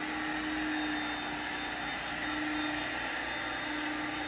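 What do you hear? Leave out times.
Carpet-cleaning extraction wand steam-cleaning a polypropylene shag area rug, a steady rushing hiss of vacuum suction and spray, with a hum that keeps coming and going as the wand is worked.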